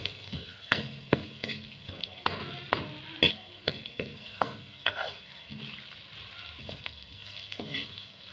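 Sliced onions, cumin and bay leaves sizzling in hot mustard oil in a kadhai, frying for a tadka. A steady hiss runs throughout, broken by irregular scrapes and clacks of a metal ladle against the pan as they are stirred, thickest in the first half.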